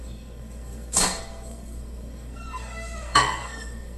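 Kitchen handling sounds: a sharp knock about a second in, then a click with a brief ringing tone near the end, as cups and appliances are handled at the counter and microwave.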